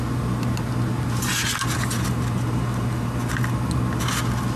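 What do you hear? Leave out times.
Small handling sounds as steel tweezers place a tiny strip of reflective tape on a plastic model freight car.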